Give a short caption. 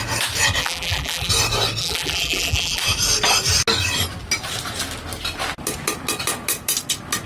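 Steel clinking and tapping as a hand-forged axe is worked.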